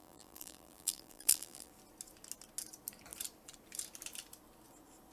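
Light clicks and rattles of hard plastic toy parts as an add-on armor leg piece is worked into its socket on a Transformers Optimus Prime figure, with two sharper clicks about a second and one and a half seconds in.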